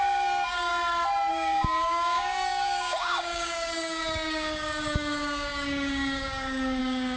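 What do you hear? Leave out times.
Fire engines' sirens wailing up and down and alternating between two notes, over the steady tone of a motor-driven alarm siren.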